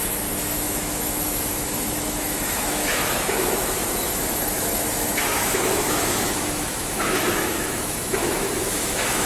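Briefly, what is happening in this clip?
Steady hum and hiss of machinery in a large factory hall, with a few faint knocks and clanks at irregular intervals.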